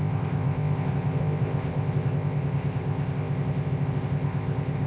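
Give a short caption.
Combine harvester running steadily while harvesting alfalfa seed, heard from inside the cab: a loud, even machine drone with a strong low hum and a faint steady whine above it.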